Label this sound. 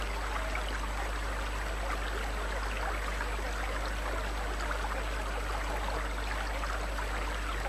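stream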